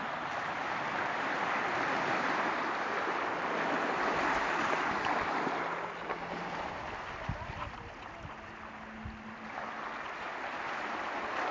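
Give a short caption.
Small sea waves washing onto a pebble beach.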